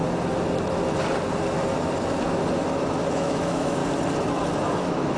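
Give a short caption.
Ikarus 280.10 bus's diesel engine running under way, heard from inside the bus, its note drifting up and down with speed.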